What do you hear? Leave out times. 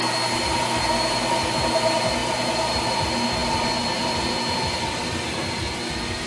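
Homemade concrete-bed metal lathe taking a turning cut. The spindle motor runs with a steady whine. The cut.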